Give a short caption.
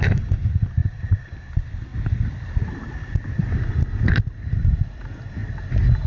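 Underwater sound heard through a camera's waterproof housing: a muffled, fluctuating low rumble of moving water, broken by a few sharp clicks.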